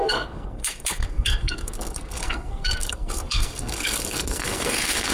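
Heavy metal chain clinking and rattling as it is loosened and handled around a puppy's neck, in many short irregular clinks, turning to a longer scraping rattle near the end as the chain stretches across the concrete.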